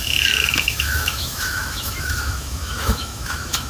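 Birds calling: a quick buzzy trill near the start, then a run of short repeated calls about two a second, over a low background rumble. There are a couple of sharp clicks near the end.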